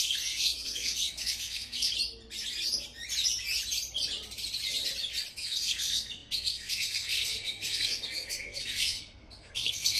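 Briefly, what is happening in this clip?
Lovebird 'ngekek': a long, almost unbroken run of rapid high-pitched chattering, with a few short pauses.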